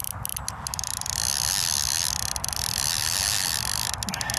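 Fishing reel running with a fast, fine, steady ticking while a hooked carp is played, after a few short scratchy handling sounds in the first second.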